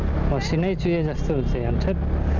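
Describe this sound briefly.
TVS Ntorq scooter riding and gently speeding up at low speed, its engine and wind noise a steady low rumble.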